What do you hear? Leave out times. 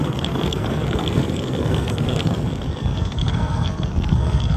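Wind rumbling on the microphone, with a steady high hiss above it.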